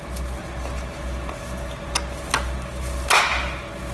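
Nylon brush attachment being pushed onto a clear plastic extraction nozzle: two light plastic clicks, then one loud sharp snap about three seconds in as it locks into place.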